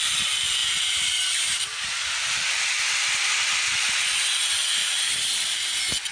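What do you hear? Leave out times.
Corded angle grinder running continuously, its cut-off disc grinding through the steel wires of a welded-wire hog panel one after another.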